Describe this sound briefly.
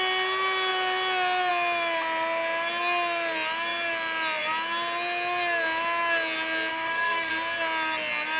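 Dremel rotary tool with a cut-off wheel grinding into a steel disc padlock, its motor giving a steady high whine.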